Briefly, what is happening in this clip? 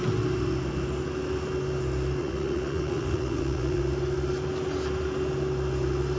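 Bobcat skid steer loader's diesel engine running hard as it pushes its bucket into a manure pile and scoops, with a steady high whine over a low rumble.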